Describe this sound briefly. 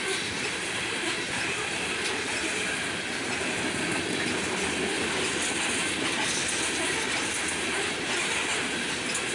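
Cars of a loaded coal train rolling past at speed: a steady rumble with the rapid clickety-clack of steel wheels over the rail joints and the grade crossing.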